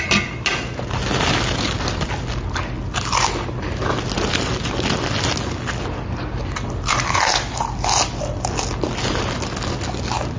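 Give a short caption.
Close-miked eating sounds: a spoon and fork clicking and scraping on a plate of fried noodles with ketoprak, and chewing.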